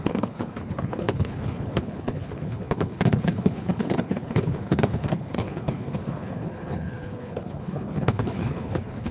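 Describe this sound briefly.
Fireworks going off in quick, irregular succession: many sharp bangs and crackles close together.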